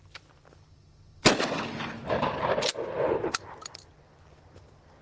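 A Mossberg Maverick 88 12-gauge pump shotgun fires a single 2¾-inch double-aught buckshot shell about a second in, the blast echoing for about two seconds, followed by a few sharp clicks.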